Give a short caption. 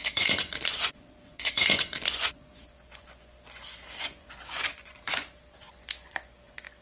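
Paper cutouts being handled.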